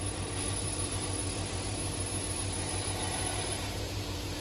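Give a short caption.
Panel saw and dust extraction running, a steady machine noise with a constant low hum and no sharp knocks. Cut pieces of board pile up on the table, so the saw is cutting during this time.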